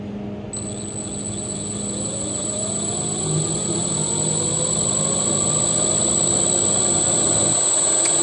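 Turnigy Aerodrive SK3 brushless outrunner motor on a mini lathe spinning up as its speed is turned up. A steady high whine starts about a second in, while the motor's hum climbs slowly in pitch and grows louder.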